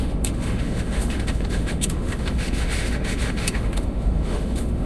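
Steady low rumble of a car running, heard inside its cabin, with faint scattered clicks and scrapes of eating.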